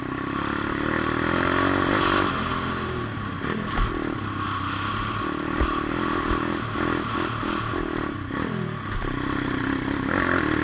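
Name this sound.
pit bike engine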